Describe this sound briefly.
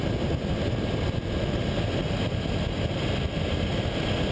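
Honda VFR800's V4 engine running at a steady cruise, heard under a constant rush of wind and tyre noise on a camera mounted low by the front wheel.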